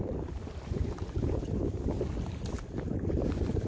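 Wind buffeting the microphone, a low, uneven rumble, on a boat drifting in a breeze.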